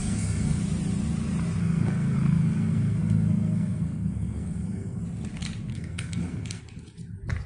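A steady low rumble with a hiss over it, easing off and dropping away about six and a half seconds in. Near the end, a few sharp clicks of plastic building blocks being handled and pressed together on a tiled floor.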